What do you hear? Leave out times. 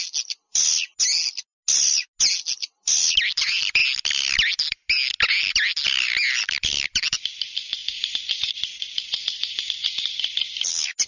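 Swiftlet calls from a swiftlet lure track (the 'suara panggil' played to draw edible-nest swiftlets into a nesting house): dense, rapid, high-pitched chirping and twittering with fast clicks, broken now and then by short sudden silences.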